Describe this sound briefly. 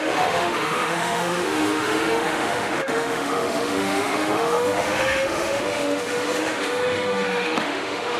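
MotoGP racing motorcycle engines, a Yamaha YZR-M1 crossplane inline-four among them, revving hard on track. The engine note climbs and drops again and again through gear changes.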